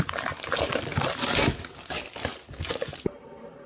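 A cardboard perfume box being handled and opened: quick rustling and clicking, dense for the first couple of seconds, then sparser, stopping about three seconds in.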